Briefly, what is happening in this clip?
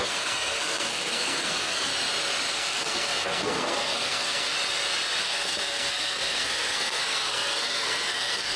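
Car-factory machinery noise: a steady hiss of air and machinery.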